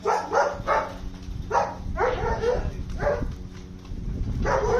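German Shepherd barking, a string of about eight loud, short barks with a brief lull a little after the middle.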